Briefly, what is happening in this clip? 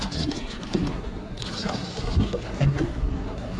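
Steady low rumbling noise of a small boat on the water, with scattered short knocks and clicks.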